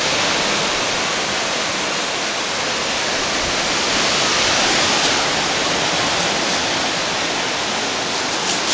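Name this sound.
surf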